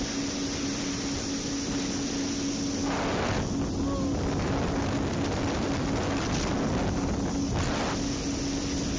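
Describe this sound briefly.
Yamaha WaveRunner jet ski engine running steadily at speed, a constant drone, under the rush of spray and wind on the microphone.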